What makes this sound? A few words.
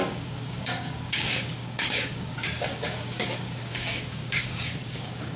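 wok stir-frying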